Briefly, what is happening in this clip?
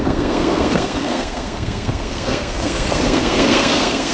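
Wind rushing and buffeting over a camera microphone moving fast downhill, mixed with the hiss and scrape of edges carving through snow, in uneven surges.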